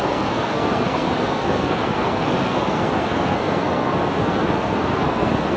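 Steady rush of wind and road noise from a 2002 BMW E46 330ci driving along at an even cruising speed, with no engine note standing out.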